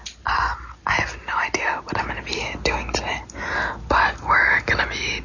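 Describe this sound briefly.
A woman whispering to the camera, close to the microphone.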